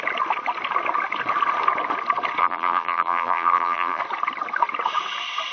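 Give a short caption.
Scuba diver's regulator breathing heard underwater.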